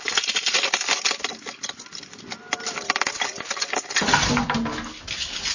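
Plastic casing and insulation of a small electric water heater cracking and crunching as they are broken and pulled off the steel tank: a dense run of sharp snaps, turning into lower scraping and crunching for the last second or two.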